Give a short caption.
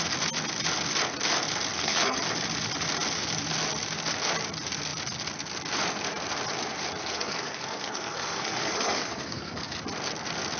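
Heavy rain drumming on a car's windshield and roof, heard from inside the cabin as a loud, dense hiss of countless small impacts. The engine and road noise run faintly underneath.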